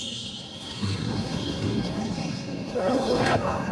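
Live basketball game sound in a reverberant sports hall: a basketball bouncing on the court amid players' movement. A player's shout comes near the end.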